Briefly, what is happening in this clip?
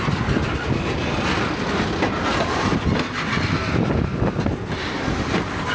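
Freight train's covered hopper cars rolling past, steel wheels clacking over the rail joints in a steady run of clicks over a continuous rumble.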